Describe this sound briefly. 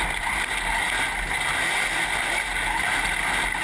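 Dirt late model's V8 racing engine running hard, heard from inside the cockpit as one loud, steady, unbroken din mixed with wind and track noise.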